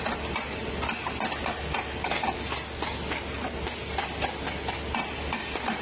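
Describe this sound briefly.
Rapid, irregular clicks and light knocks of aluminium flat tubes and fins being handled and tapped into a condenser core assembly jig, over a steady low machine hum.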